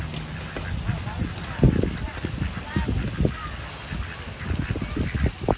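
A flock of white domestic ducks and mallards quacking: short, low calls in repeated clusters, the loudest about one and a half seconds in.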